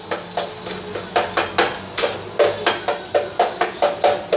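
A steel spoon clinking and scraping against a metal pot while stirring frying onions, about four clinks a second, each with a short ring.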